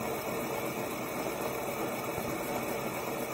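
Fidget spinner's ball bearing spinning, a steady faint whirring hiss.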